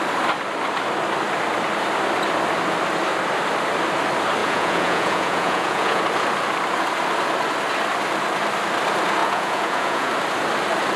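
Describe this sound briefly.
Heizohack truck-mounted wood chipper running under load, chipping logs fed in by its crane and blowing the wood chips out through its discharge spout: a steady, loud rushing noise.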